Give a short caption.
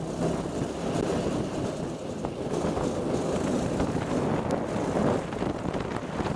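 Racing kart's engine running at speed, heard from a camera mounted on the kart, with wind buffeting the microphone.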